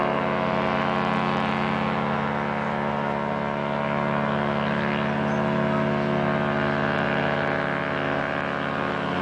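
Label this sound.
ship horn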